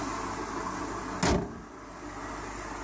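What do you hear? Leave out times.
2004 Mercedes-Benz E500's V8 idling steadily.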